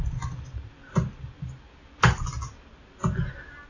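Computer keyboard being typed on: a few separate keystroke clicks, the sharpest spaced about a second apart, with softer taps between.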